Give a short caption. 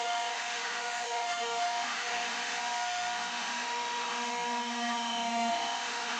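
A machine motor running steadily: a droning hum with several tones stacked above it, its pitch wavering slightly, over a rough noisy hiss.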